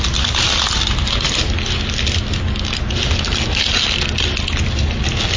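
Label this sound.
paper wrapper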